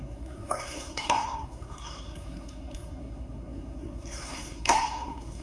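Rice and water being stirred in a pot, with liquid sloshing and three short clinks of the utensil against the pot.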